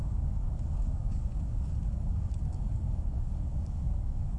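Wind buffeting a ground-level action camera's microphone in an open field: a loud, steady, low rumble.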